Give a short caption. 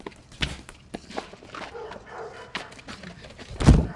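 Punches and body blows landing in a fist fight: a rapid, irregular string of thuds.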